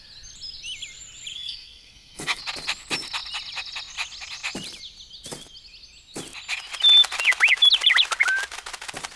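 Small birds chirping, faint at first, then a louder run of quick chirps and gliding notes about six and a half seconds in.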